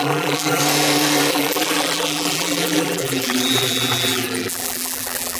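Electric power tool running with a steady motor hum and hiss. Its pitch drops a little about halfway through, and the sound changes abruptly near the end.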